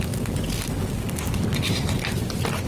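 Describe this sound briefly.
Paper sticker sheets and stationery rustling and crinkling as they are handled and shuffled.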